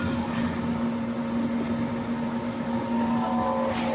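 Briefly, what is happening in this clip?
Steady mechanical hum of running machinery.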